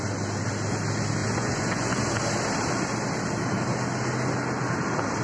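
Steady road noise inside a moving car: tyres hissing on a wet road over a low, steady engine hum.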